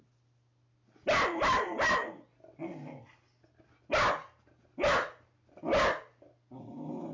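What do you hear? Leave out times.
A springer spaniel barking repeatedly in short bunches of two or three sharp barks.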